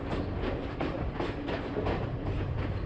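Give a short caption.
Sri Lanka Railways passenger train running along the track, its wheels clicking steadily over the rail joints over a continuous rumble.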